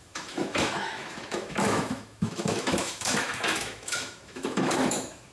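Makeup items being handled at close range: an irregular run of small clicks, knocks and rustles, the loudest a little under two seconds in.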